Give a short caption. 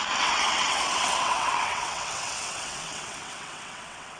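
Gulfstream G650ER business jet's Rolls-Royce BR725 turbofans.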